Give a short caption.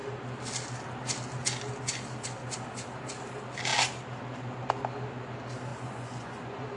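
Light taps and rustling as a cup is knocked out over a metal mesh strainer of dark leaves.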